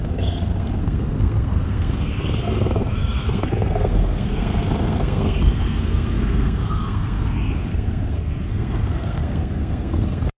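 Domestic cat purring loudly and steadily while being stroked, a sign of contentment, broken by a brief gap near the end.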